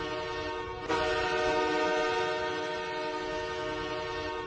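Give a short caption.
Los Angeles Kings goal horn, signalling a goal.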